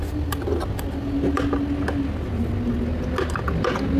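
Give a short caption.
Hands and a wrench working on plastic intake parts, hose clamps and connectors in a car's engine bay: scattered clicks, knocks and clatter.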